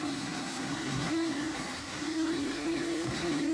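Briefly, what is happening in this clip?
Carpet-cleaning machines running steadily: a rotary single-disc floor machine scrubbing a foamy, shampooed rug, and a wet-dry vacuum. Together they give a constant motor hum whose pitch wavers slightly.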